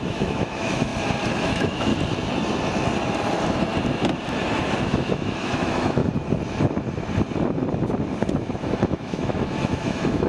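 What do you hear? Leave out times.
Heavy tow truck's diesel engine running steadily at a constant speed.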